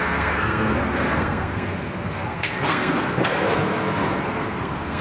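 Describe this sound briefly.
Sheet-steel cable tray rattling and scraping as it is handled.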